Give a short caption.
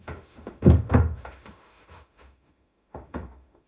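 Irregular plastic knocks and thuds, in clusters, from a tumble dryer being emptied and opened up for cleaning: the drum emptied, its lower cover panel taken off and the compartment beneath opened.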